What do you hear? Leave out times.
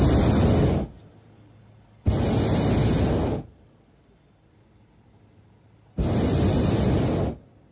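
Hot air balloon's propane burner firing in repeated blasts.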